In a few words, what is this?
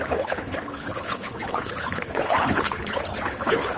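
water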